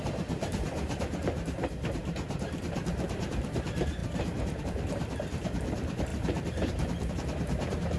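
SL Moka steam train running on the rails: a steady low rumble with the wheels clattering over the track.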